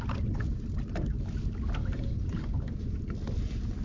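Steady low rumble of a small trolling boat under way, with a few light knocks and clicks from gear being handled on board.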